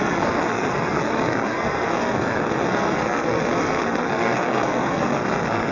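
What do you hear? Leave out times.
Steady, even rushing noise of airflow and propeller from a camera mounted on a radio-controlled model plane in flight, with no change in pitch.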